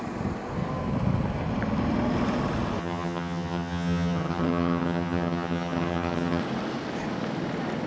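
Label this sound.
wind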